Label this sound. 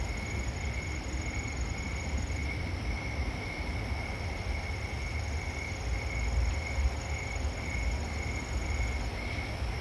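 insects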